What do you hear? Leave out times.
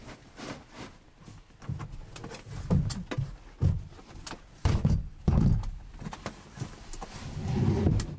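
Camping gear being handled.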